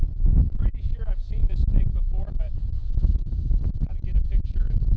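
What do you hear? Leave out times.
Strong wind buffeting the microphone, a heavy low rumble throughout.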